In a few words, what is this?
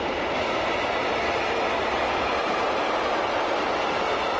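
freight train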